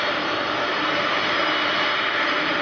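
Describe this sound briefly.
Boeing 747-400 freighter's four jet engines running at taxi power as it rolls slowly past: a steady whine of several held tones over a constant hiss.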